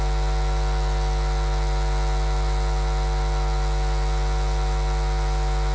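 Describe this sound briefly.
Steady electrical mains hum with a stack of higher overtones, holding at one even level. The live studio feed has lost its programme sound, leaving only the hum.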